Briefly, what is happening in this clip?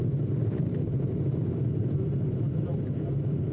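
Steady cabin drone of an airliner in flight on approach.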